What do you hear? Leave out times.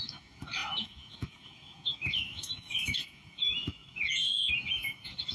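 Many short bird chirps and calls, one after another, played through a television's speakers from a bird video.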